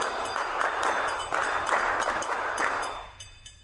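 Many people clapping their hands, a dense patter with some sharper claps standing out, fading away about three seconds in.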